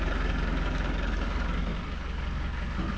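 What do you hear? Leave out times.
Land Rover Defender 90's diesel engine running steadily at low revs, with a rapid, even low beat.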